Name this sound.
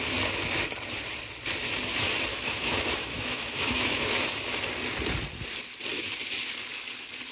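foil balloon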